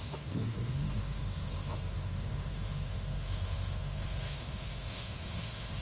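Steady, high-pitched insect chorus, with a low rumble underneath and a faint click just after the start.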